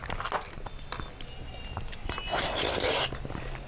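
Close-miked eating: bites and wet chewing clicks as a green jelly cup topped with coloured pearls is eaten, with a louder spell of chewing a little under two and a half seconds in.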